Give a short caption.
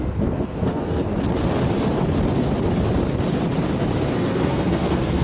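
Motorcycle engine running steadily at cruising speed, with wind rushing over the microphone.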